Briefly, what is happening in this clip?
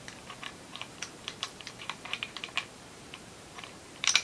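Small steel pistol parts clicking and tapping as a 1911 pistol is reassembled by hand.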